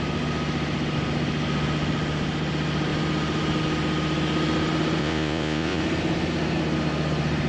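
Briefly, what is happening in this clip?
Vehicle engine running steadily while driving.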